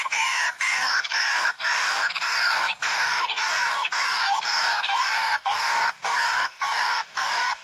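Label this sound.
waterhen call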